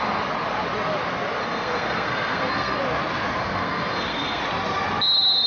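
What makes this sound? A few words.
whistle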